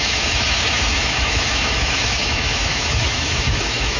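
Balsamic vinegar sizzling on a hot Blackstone flat-top griddle as it hits charring Brussels sprouts: a steady, even hiss of the liquid boiling off as steam.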